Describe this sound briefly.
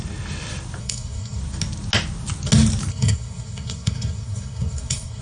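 A small metal hand tool clicking and scraping against an LED lamp's circuit board as a burnt-out LED chip is worked off the board. There are scattered sharp clicks.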